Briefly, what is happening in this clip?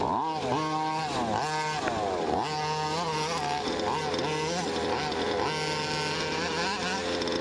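The petrol two-stroke engine of a 1/5-scale RC car running, its pitch rising and falling with the throttle.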